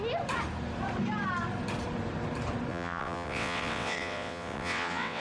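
Children's voices chattering throughout, with a few sharp cracks of a baseball bat hitting pitched balls, the loudest about four seconds in.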